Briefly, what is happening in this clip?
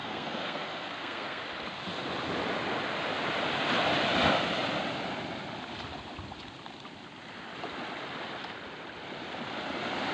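Small ocean waves breaking and washing up the sand.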